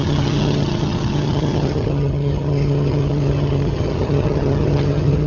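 Motorcycle engine running steadily while riding on a broken, potholed concrete road, with a few knocks and rattles from the rough surface near the end.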